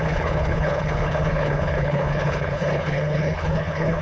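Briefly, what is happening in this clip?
Blade drone's electric motors and propellers humming steadily, heard from the GoPro on board.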